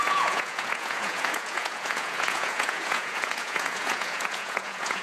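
Audience applauding, a dense steady patter of many hands clapping. Near the start a single high whistle rises, holds briefly and stops.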